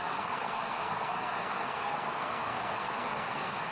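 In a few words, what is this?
river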